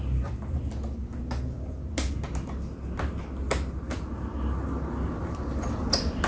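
Small screwdriver turning out a side screw from a laptop screen's metal bracket: light, irregular clicks of metal on metal, about a dozen, with a low steady hum underneath.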